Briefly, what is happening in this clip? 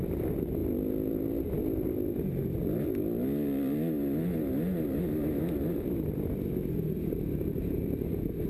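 Yamaha YZ250F four-stroke motocross bike engine revving hard and easing off over and over as the rider accelerates, shifts and brakes around the track, with rattling from the bike over rough ground.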